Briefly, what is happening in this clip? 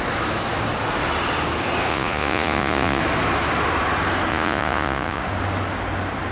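Trams running on a street-side track amid passing road traffic, a steady rumble of wheels and engines.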